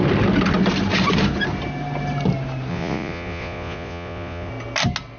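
A four-wheel drive running with rattles and clicks, settling to a steady low engine hum; about four and a half seconds in, a single loud rifle shot cracks out, with a smaller crack just after it.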